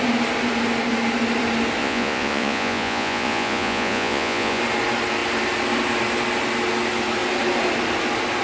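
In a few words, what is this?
machine hum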